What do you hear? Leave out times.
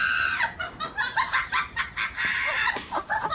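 Chickens clucking and squawking.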